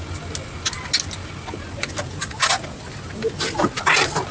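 A few faint, sharp metallic clicks and small rattles from a screw and wire ring terminal being fitted by hand onto a motorcycle battery terminal. The loudest clicks come about a second in, midway, and near the end.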